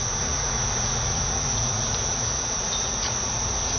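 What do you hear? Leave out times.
Yamaha FX HO Cruiser jet ski running at high speed far out on the water, heard as a steady high buzzing whine over a low rumble.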